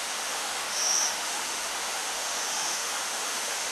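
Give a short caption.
Bohemian waxwings giving high, thin ringing trills that come and go.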